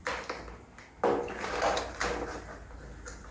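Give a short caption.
Knocks, clicks and rattles of a plastic welder kit being handled: small plastic staple boxes and the plastic welder knocked about in their hard case.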